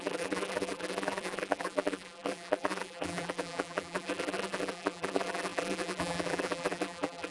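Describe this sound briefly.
Strings of firecrackers hanging from a tethered balloon going off in a rapid, continuous crackle of bangs.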